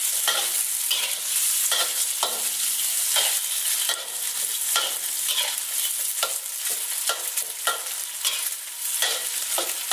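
Garlic, five-spice tofu and Chinese sausage sizzling in hot oil in a wok, with a metal spatula repeatedly scraping and clacking against the wok as the food is stir-fried, about once or twice a second.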